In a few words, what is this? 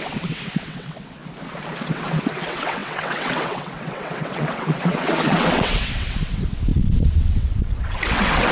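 sea waves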